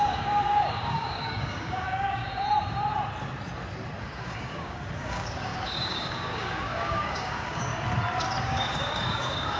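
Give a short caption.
Basketball game on a hardwood court in a large gym: the ball dribbled and bouncing in many sharp strikes, under players and spectators calling out.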